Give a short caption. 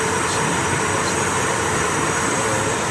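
Steady cabin noise of an aircraft in high-altitude cruise: an even rush of airflow and engine noise with a constant mid-pitched hum.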